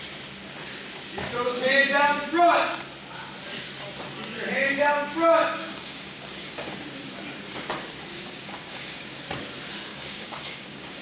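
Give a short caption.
Wrestlers working on a wrestling mat: scuffing and a few dull knocks of bodies and shoes on the mat over a steady low hum, with two short stretches of a voice.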